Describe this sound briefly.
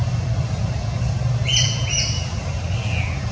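Small bird chirping.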